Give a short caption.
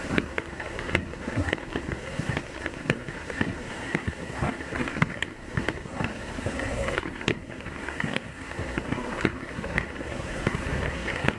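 Fireworks.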